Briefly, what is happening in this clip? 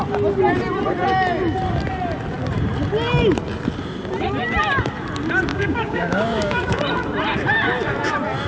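Many overlapping voices shouting and calling out from youth rugby players and touchline spectators during open play.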